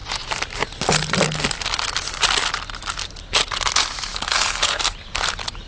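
Crinkling and crackling handling noise, with irregular sharp snaps and clicks.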